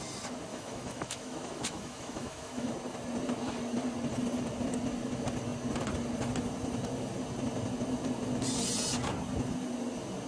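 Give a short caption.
Steady mechanical hum of rooftop air-conditioning equipment running, with a few short high-pitched hissing bursts over it.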